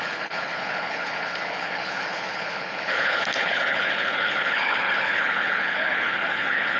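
Diesel freight locomotive's engine running steadily while the locomotive burns, with a fireball rising from its roof. The running sound gets louder about two and a half seconds in.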